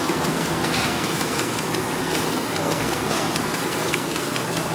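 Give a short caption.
Handheld electric cutter grinding off the protruding wire ends along the edge of a stack of welded wire mesh fence panels, so that the panel side is left smooth: a steady, dense grinding noise over a low hum, with fine rapid scratchy ticks.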